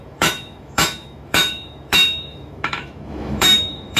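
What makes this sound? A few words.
hammer on anvil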